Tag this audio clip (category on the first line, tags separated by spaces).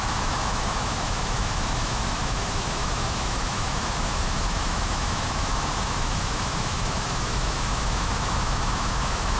Soundscapes > Nature
alice-holt-forest meadow natural-soundscape nature phenological-recording raspberry-pi